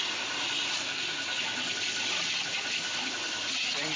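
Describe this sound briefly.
High-pressure water jet spraying a scooter: a steady hiss of spray with water splashing off the bodywork and a faint steady high tone underneath.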